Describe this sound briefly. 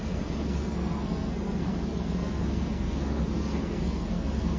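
Steady low drone of a 2006 Orion VII transit bus's engine heard inside the passenger cabin.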